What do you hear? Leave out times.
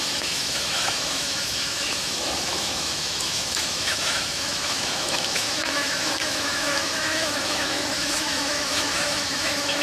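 Knife slicing raw squid on a wooden chopping block: soft taps of the blade.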